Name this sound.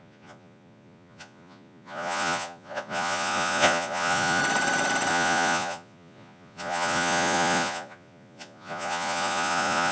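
sewing machine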